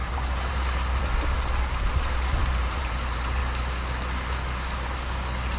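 Water running steadily, with a low rumble underneath and a few faint knocks about one and a half seconds in.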